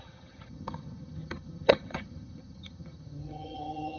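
A few sharp knocks on a tennis court, a tennis ball being struck or bouncing, the loudest about two seconds in, over a steady low hum. Near the end a short held voice sound.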